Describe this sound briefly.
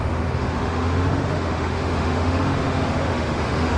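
Four-wheel drive's engine running under load on a dirt track, its pitch rising and falling with the throttle.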